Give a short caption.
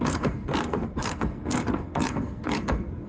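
Socket ratchet driving a 10 mm socket on an extension, tightening a headlight bracket bolt.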